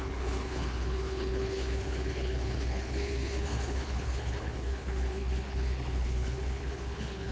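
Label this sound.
diesel engine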